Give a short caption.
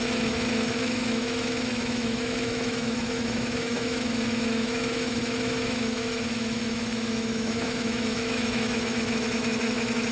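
Tricopter's electric motors and propellers droning steadily with a constant hum, heard from the craft's onboard camera along with rushing air noise.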